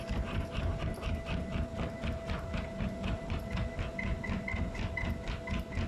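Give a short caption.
Motorised treadmill running with a steady whine while a pit bull trots on the belt, its paws striking in a quick, even rhythm, with the dog's panting.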